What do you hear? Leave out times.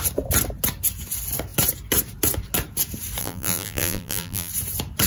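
A 78-card Angel Wisdom Tarot deck being shuffled by hand: a steady run of quick card flicks and slaps.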